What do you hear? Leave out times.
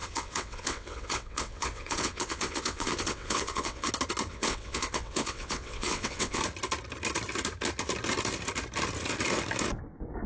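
Arc Bahamut and Maximum Garuda Beyblade Burst tops clashing and grinding against each other in a plastic stadium.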